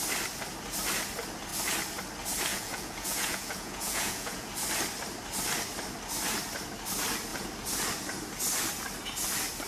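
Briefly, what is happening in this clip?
Automatic packaging machine running.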